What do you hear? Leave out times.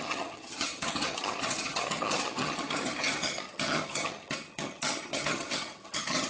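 Popcorn kernels popping in the stainless-steel kettle of a tabletop theatre-style popcorn machine.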